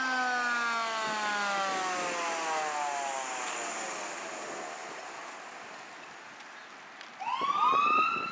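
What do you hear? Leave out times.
Fire engine's siren on an emergency run.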